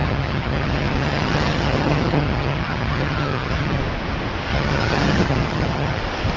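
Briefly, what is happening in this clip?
Whitewater rapids rushing and splashing around an inflatable raft, with wind buffeting the microphone.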